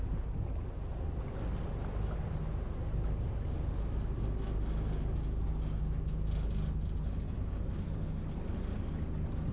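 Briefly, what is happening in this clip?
A large engine running at a steady pace, a constant low humming drone.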